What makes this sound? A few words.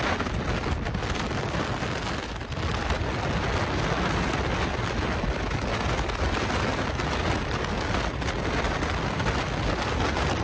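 wind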